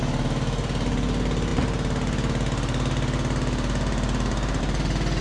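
A small engine running steadily with a fast, even throb, fading out near the end.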